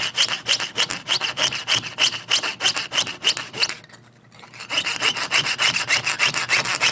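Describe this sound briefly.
Jeweler's piercing saw with a fine blade cutting out the crossings of a clock wheel blank in fast, even strokes.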